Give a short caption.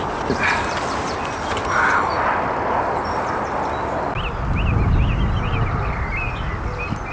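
Outdoor ambience.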